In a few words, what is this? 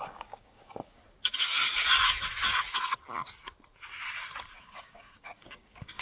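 dog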